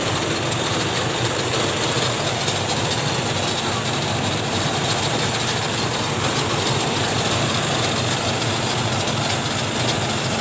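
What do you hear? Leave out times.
Engine-driven portable rice thresher running steadily under load, its drum threshing rice stalks and blowing the straw out. The sound goes on without a break.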